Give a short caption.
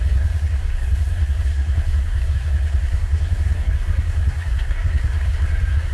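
Cessna 172's piston engine and propeller running steadily, heard from inside the cabin: a deep, even drone with a faint steady hum above it.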